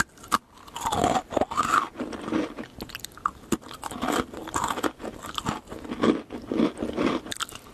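Close-miked biting and crunchy chewing of a small gingerbread cookie: a run of irregular, crackly crunches.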